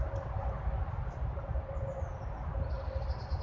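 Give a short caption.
Steady outdoor rumble and hiss, heaviest in the low end, with small birds chirping high and faintly over it.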